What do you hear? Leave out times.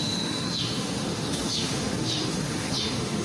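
Small birds chirping.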